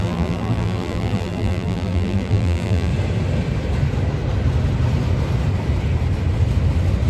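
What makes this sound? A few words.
freight train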